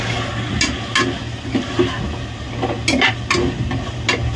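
A metal spoon stirring and scraping minced mutton keema frying in an aluminium pressure cooker. There are several sharp clinks of the spoon against the pot over a faint sizzle.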